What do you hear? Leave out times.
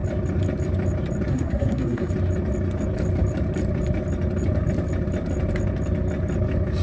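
Boat engine running steadily, a continuous low drone with a faint, quick, regular high ticking.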